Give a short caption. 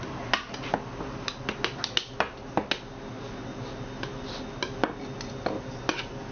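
Metal scraper and knife blades scraping and tapping on a plastic cutting board as fish-cake paste is spread flat and rolled.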